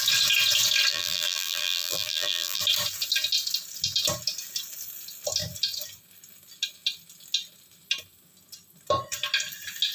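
Hot cooking oil sizzling and crackling in a wok as fried cempedak fritters are lifted out with a slotted spoon, the flame under it just turned off; the sizzle dies away about halfway through. A few metal clinks of the spoon against the wok are scattered through.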